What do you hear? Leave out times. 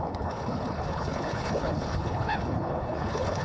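Waterbirds calling.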